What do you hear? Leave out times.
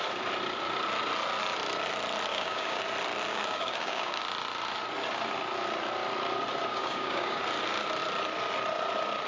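Percussive massage gun running steadily, its motor holding one even whine.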